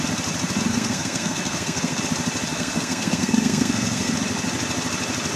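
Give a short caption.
Yamaha Grizzly 700 ATV's single-cylinder engine running steadily.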